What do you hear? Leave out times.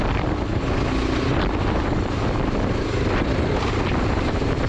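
Enduro motorcycle engine running under way, its note rising and falling a little as the throttle changes, over a heavy constant low rumble.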